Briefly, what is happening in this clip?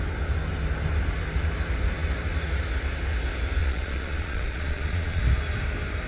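Jet airliner's engines running at a steady level, with a deep rumble underneath.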